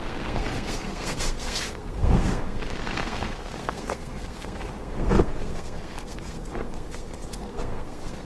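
Hands pressing and sweeping through loose crushed gym chalk powder: soft crunching and gritty rustling, with a dull thump about every three seconds as the palms push down into it.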